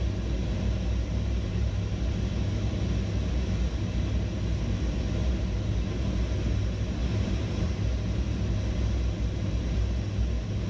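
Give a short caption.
Steady cockpit noise of an A-10 Thunderbolt II in flight, heard from inside the canopy: a constant low rumble from its twin turbofan engines under an even rush of airflow, with no change through the whole stretch.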